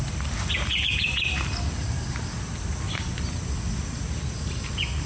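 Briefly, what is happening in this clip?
Small birds chirping on and off: short high chirps.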